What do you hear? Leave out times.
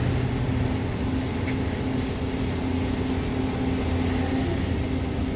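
Excavator diesel engines running steadily under hydraulic digging work, a constant low drone with a few steady tones.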